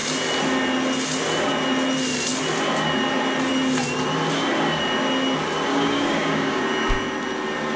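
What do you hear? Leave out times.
Oreck upright vacuum cleaner running steadily with a high whine as it is pushed back and forth over a rug. It crackles and rattles in bursts as it sucks up crunchy debris.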